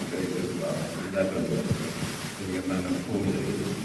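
A man talking from the stage through a hall PA, muffled and hard to make out, over a steady background hiss of an old audience tape.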